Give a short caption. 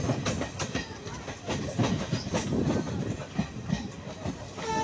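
DEMU (diesel-electric multiple unit) train running at speed, heard from inside the carriage: wheels clacking over the rail joints under a steady rushing noise.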